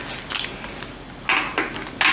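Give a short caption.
Hand socket ratchet on a long extension turning the starter-motor mounting bolts.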